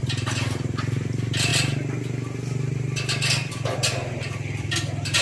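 A small engine running steadily with a rapid low pulsing, with a few short sharp clicks and taps over it.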